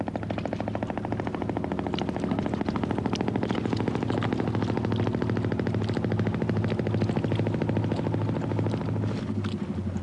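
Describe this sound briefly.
Small open wooden motorboat's engine running with a rapid, even putt-putt.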